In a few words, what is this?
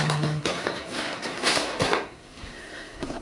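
plastic packaging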